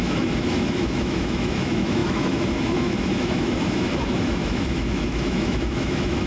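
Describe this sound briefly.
Steady cabin noise of a Boeing 737-800 taxiing, its CFM56-7B turbofans running at taxi power: an even low rumble with a faint steady whine above it.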